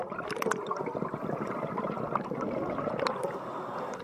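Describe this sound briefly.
Scuba diver's exhaled air bubbling from a regulator, heard underwater.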